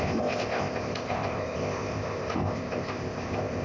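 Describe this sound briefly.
Doosan crawler excavator's diesel engine running steadily under load while its grapple picks up tree stumps and branches, with scattered cracks and knocks of wood.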